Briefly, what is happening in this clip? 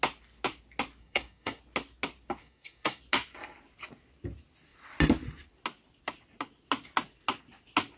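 Kitchen knife tapping against the bottom of a metal baking tray while a baked cauliflower dish is cut into squares.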